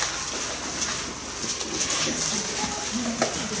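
Thin Bible pages being turned by hand at a lectern: soft rustles and light paper ticks, with a faint low murmur in the second half.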